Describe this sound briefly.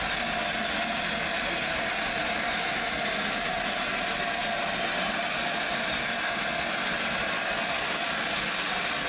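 LNER A4 Pacific steam locomotive 60009 Union of South Africa, a three-cylinder 4-6-2, and its coaches running through the station. The running noise is steady and even, with a held ringing note mixed in.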